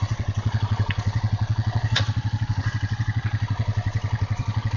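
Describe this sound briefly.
Honda TRX420 4x4 quad's single-cylinder four-stroke engine idling steadily.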